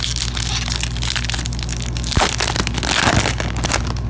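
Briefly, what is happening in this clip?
Foil wrapper of a trading-card sticker pack crinkling and tearing as it is opened by hand.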